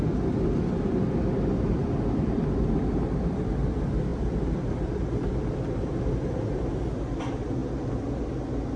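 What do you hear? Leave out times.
PECO car wash drying blowers running with a steady rush of air, heard from inside the car's cabin.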